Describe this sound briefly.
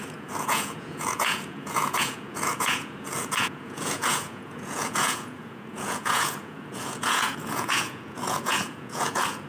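Kitchen knife chopping a red onion on a wooden chopping board.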